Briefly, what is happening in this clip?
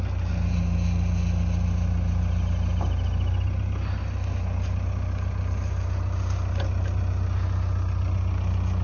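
JCB 3DX backhoe loader's diesel engine running with a steady low drone.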